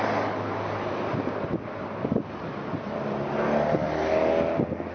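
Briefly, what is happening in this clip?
Road traffic going by slowly: the boxer-twin engines of police BMW R1200RT motorcycles and a coach passing close.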